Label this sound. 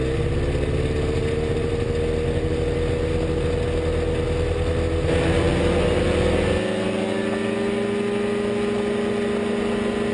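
aircraft engine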